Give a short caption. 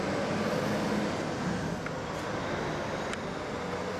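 Heavy diesel trucks moving a Shinkansen car on a long multi-axle trailer drive slowly past, engines running and tyres rolling, growing louder as the convoy comes near.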